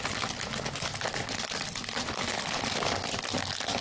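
A shiny foil-lined plastic cotton candy bag (Charms Fluffy Stuff) crinkling and crackling in the hands as it is pulled open, with many quick, irregular crackles.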